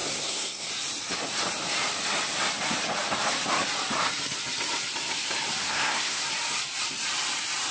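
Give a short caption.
Pressure-washer lance spraying a high-pressure jet of water onto a car's wheel, tyre and wheel arch: a steady, loud hiss of spray striking rubber and metal.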